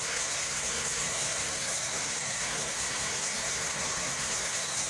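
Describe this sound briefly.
Homemade lathe running, its electric motor driving the spindle through V-belts and pulleys.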